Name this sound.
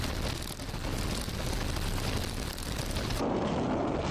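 car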